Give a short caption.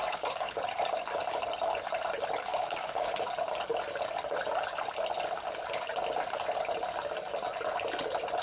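Bathroom sink tap running steadily into a plugged basin, the stream splashing into the water as the basin fills.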